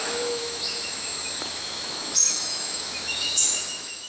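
Tropical forest insects shrilling in several steady high-pitched tones, with short high bird calls about a second, two and a half and three and a half seconds in. It fades out near the end.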